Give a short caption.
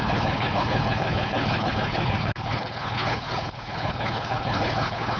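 Heavy-duty hydraulic drill press running a 1-inch bit through 1-inch-thick steel plate, its hydraulic drive making a loud, steady drone. The sound breaks off abruptly for an instant a few times.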